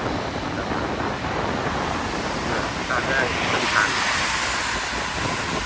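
Wind buffeting the microphone from a moving vehicle, over a steady low road rumble on wet pavement. A hiss swells and fades about four seconds in.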